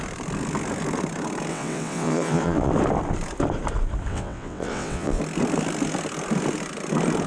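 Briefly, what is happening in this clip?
Mountain bike rolling over a rough, rooty forest singletrack: tyre rumble and rattle from the bike, with sharp knocks as the wheels strike roots and rocks.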